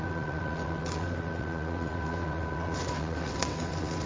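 Steady low hum with a faint high whine, then about three seconds in the crackle and sputter of a stick-welding arc starts, a Vulcan 4400-AS all-steel electrode laid down in the joint and left to burn.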